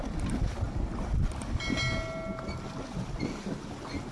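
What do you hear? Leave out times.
Bullock cart wading through shallow water: water splashing around the bullocks' legs and the cart wheels, and the loaded cart rattling and knocking as it rolls.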